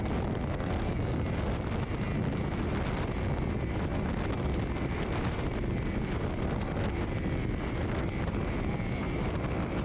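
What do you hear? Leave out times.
Dirt bike engine running hard at street speed.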